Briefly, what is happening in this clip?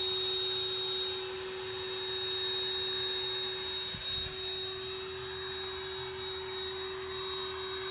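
Electric air pump running with a steady hum while it inflates a queen-size airbed.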